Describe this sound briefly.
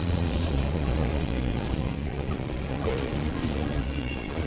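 Freight train cars rolling past at a steady speed, their steel wheels running loudly and continuously on the rails.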